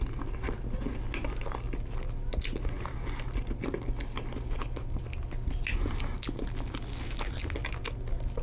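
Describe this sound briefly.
Close-miked eating of chocolate cake with caramel sauce and whipped cream: chewing and mouth sounds with many irregular sharp clicks.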